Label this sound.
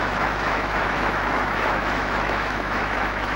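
audience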